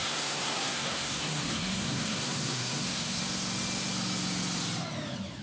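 Top Fuel dragster's supercharged nitromethane V8 running very loud during a pit warm-up. About four and a half seconds in it is shut off and winds down.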